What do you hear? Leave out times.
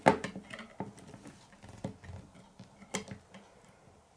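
K'nex plastic rods and connectors clicking and snapping as they are pushed together by hand: an irregular series of short, sharp clicks.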